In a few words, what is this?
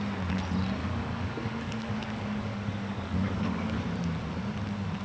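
race car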